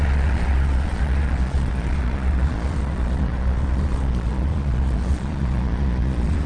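Steady outdoor rumble of wind buffeting the microphone, with road traffic in the background.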